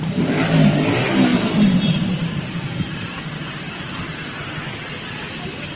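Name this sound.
vehicle horn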